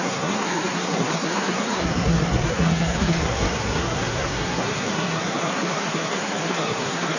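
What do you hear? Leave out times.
Steady rush of a small creek running over rocks and a small cascade.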